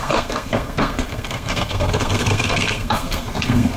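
A few sharp, light clicks and taps over faint rustling as a screwdriver backs off a hinge bolt in a wooden sewing machine carry case and the case is handled.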